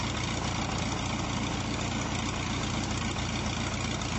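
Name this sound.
aircraft engine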